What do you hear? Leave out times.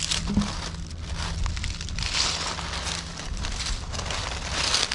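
Footsteps through a thick layer of dry fallen leaves: the leaves crunch and crinkle in irregular bursts.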